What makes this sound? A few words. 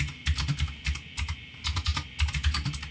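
keyboard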